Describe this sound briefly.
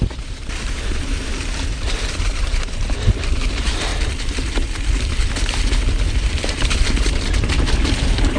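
Mountain bike rolling fast down a leaf-covered dirt trail: wind buffets the handlebar-mounted camera's microphone, and tyres and frame rattle and jolt over the ground.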